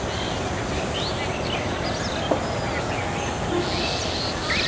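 Small birds chirping and calling over steady background noise, with one sharp knock about halfway through.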